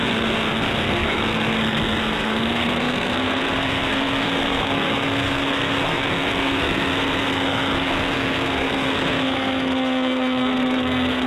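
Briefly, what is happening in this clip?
Parkzone T-28 Trojan RC plane's electric motor and propeller droning at one steady pitch under a loud rush of wind over the onboard microphone.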